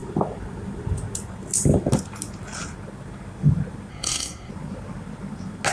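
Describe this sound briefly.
Raw potato being cut into cubes by hand and the pieces dropped into a plastic tub.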